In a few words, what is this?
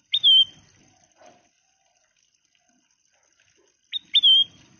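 bulbul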